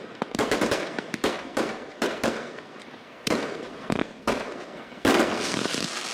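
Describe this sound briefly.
Geisha 1666 Airforce Display Box, a double compound firework cake, firing shot after shot in rapid succession. Each shot pops as it leaves its tube and cracks when it bursts. Between the shots come spells of dense crackling.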